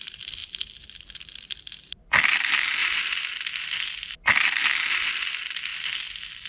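Golden apple snail egg clusters being crushed under fingertips: a dense crackle of tiny eggs popping. It comes in runs that start sharply and fade, with fresh loud starts about two seconds in and again near four and a half seconds in.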